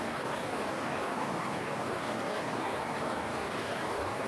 成功里, Puli Township, Nantou County - Brook
Brook, In the river, stream
Zoom H2n MS+XY